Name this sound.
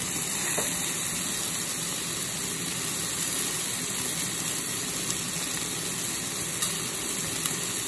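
sizzling meat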